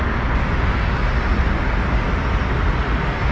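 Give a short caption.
Steady city road traffic.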